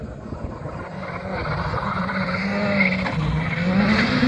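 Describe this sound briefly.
Skoda Fabia rally car's engine approaching at speed on gravel, getting steadily louder.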